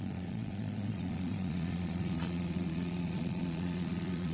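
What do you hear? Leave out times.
Hydraulic excavator's diesel engine running steadily, swelling and easing with the load as the bucket digs soil.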